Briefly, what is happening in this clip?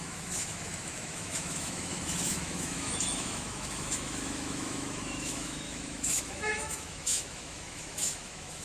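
Steady background rumble of road traffic, with indistinct voices.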